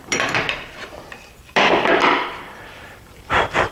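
Oak workpiece being unclamped from a steel bench vise and lifted out: a few light clicks about half a second in, a scrape about two seconds in, then two dull thumps near the end.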